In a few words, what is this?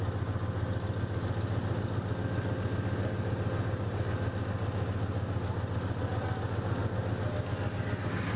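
locomotive engine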